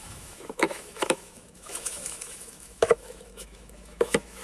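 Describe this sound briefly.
Scattered plastic clicks and knocks, with some rustling, from handling a Supra canister vacuum cleaner's clear dust container full of grass clippings, with the vacuum's motor switched off.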